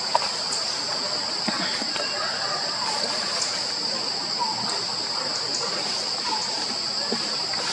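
Insects droning steadily at a high pitch, with a few faint short chirps and light clicks scattered through it.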